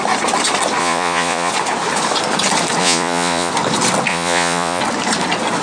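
Six-week-old puppies suckling at a standing mother dog, a steady run of small wet smacking clicks, with the mother dog panting.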